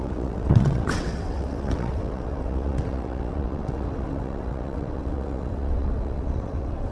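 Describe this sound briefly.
A football struck hard and slamming against a concrete wall.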